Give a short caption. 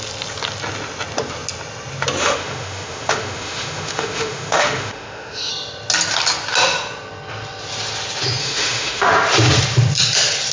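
Instant noodles cooking in a frying pan: metal tongs clicking and knocking against the pan over bubbling water.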